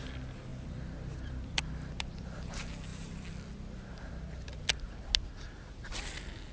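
Baitcasting reel being cranked to retrieve a lure, its gears giving a low steady hum that stops a little before four and a half seconds in, with four sharp clicks along the way and handling rustle on the rod and clothing.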